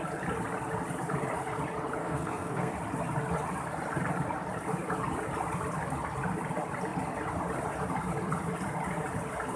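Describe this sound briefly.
Mountain stream running over rocks and small cascades: a steady rush of flowing, splashing water.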